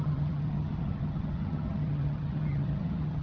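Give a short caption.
Railway station platform ambience: a steady low mechanical hum over a wash of background noise, swelling a little in places.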